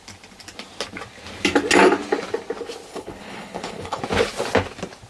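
Utility knife slitting the tape on a cardboard figure box, then hands handling the box: scrapes, clicks and cardboard rubbing, loudest about two seconds in and again near the end.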